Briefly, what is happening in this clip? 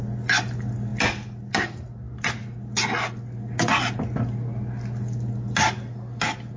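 A metal spoon stirring thick meat and tomato sauce in a stainless steel pan, with irregular clinks and scrapes of metal on the pan's sides and bottom. A steady low hum runs underneath.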